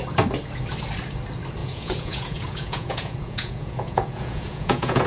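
Water splashing and dripping in a kitchen sink as a puppy is washed by hand, water scooped and poured over him from a cup, with several short sharp splashes.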